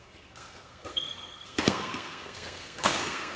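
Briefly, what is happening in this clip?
Badminton rally.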